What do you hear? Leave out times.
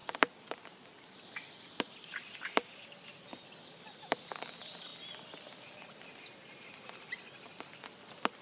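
Light spring rain: scattered single raindrops and drips ticking sharply, with birds singing throughout.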